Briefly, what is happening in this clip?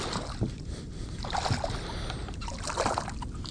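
Small redfish being landed at a boat's side: water splashing and sloshing, with scattered knocks and clicks.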